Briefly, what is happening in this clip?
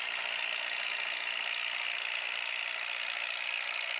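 Antique farm tractor engine running hard under full load while pulling a sled, a loud, dense, steady sound.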